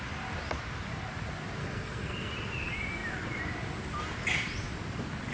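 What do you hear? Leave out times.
Outdoor animal calls: many short chirps that rise and fall in pitch, repeated throughout, with a few sharp clicks.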